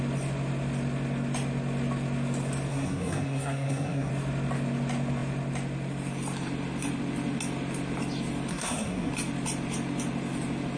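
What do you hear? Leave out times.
Metal spoon stirring flour in a glass bowl, with scattered light clicks of the spoon against the glass, over a steady low hum.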